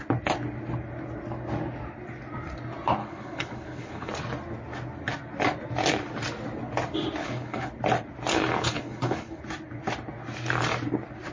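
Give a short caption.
Hands working flour and water into a shaggy mandazi dough in a bowl.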